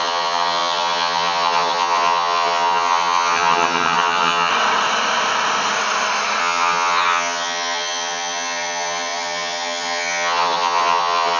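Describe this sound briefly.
Leaf blower running with a steady rushing whoosh of air.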